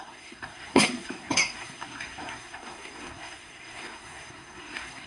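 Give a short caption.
A wooden spoon stirring a thick meeso paste in a stainless steel pot.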